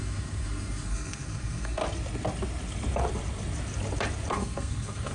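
Small UFO air pump running, its air bubbling and fizzing steadily in the aquarium water. Several sharp plastic clicks and knocks come as an LED light bar is fitted into the tank's lid.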